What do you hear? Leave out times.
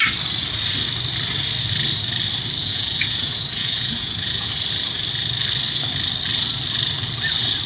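Steady high drone of insects.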